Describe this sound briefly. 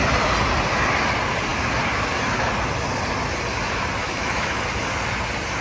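Great Western Railway Hitachi Intercity Express Train passing close by at speed.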